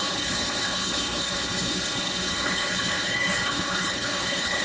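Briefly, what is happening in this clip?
Flywheel grinder with a CBN wheel grinding a hard clutch floater plate.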